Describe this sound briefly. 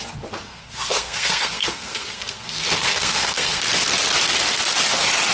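Clear plastic garment bag crinkling and rustling as a puffer coat is pulled out of it.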